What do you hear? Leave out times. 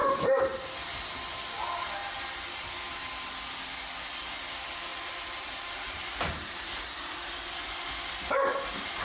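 A young boxer dog barking at a running robot vacuum.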